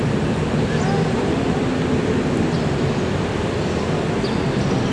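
Steady outdoor background rumble at a football training pitch, with a few faint, distant calls and short sounds from the players.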